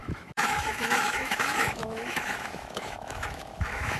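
Hand ice auger being turned through thick lake ice, its blades scraping steadily, starting suddenly about half a second in. The cutting is slow and hard going because the ice is thicker here.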